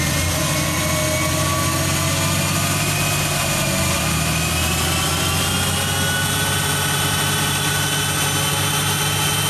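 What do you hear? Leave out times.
Dodge Ram pickup running on a chassis dyno, engine and drivetrain turning the rollers. The pitch dips.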